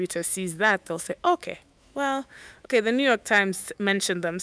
Latitude, Leopards Ln, Lusaka, Zambia - Leelee Ngwenya contributing to Wiki Women Zambia
we are in the outskirts of Lusaka, in one of these surprising villas with leafy surrounding garden… this place called “Latitude” serves a gallery, events place, hotel… here, we caught up with another woman writer who contributed to the WikiWomenZambia project, Puthumile Ngwenya aka Leelee. In our conversation, Leelee shares details about her motivation to participate in the project and what the experience has meant for her as a woman media professional in the country…
the entire interview is archived here:
11 December, 11:15